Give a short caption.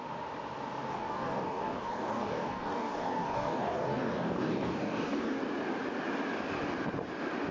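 Electric-hauled freight train passing close by without stopping.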